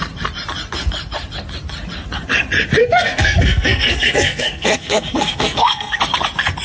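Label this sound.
laughter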